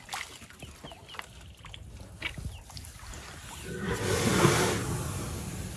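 Elephants drinking at a waterhole: small drips and splashes of water from their trunks, then about four seconds in a louder rushing, rough sound of water and air through an elephant's trunk, swelling and then fading.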